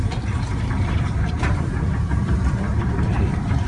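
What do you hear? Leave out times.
Boat engine running steadily with a low rumble.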